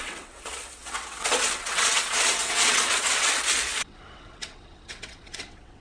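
Baking paper crinkling and rustling as a sheet is spread over a baking tray. The crackle stops suddenly about three and a half seconds in, followed by a few soft taps of a spoon setting cookie dough on the paper.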